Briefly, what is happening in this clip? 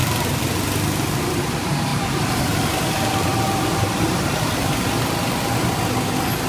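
Several go-kart engines running together in a steady drone, their notes rising and falling slightly as karts drive past.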